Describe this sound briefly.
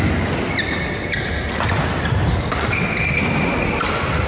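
Badminton play: sharp racket strikes on shuttlecocks at irregular moments.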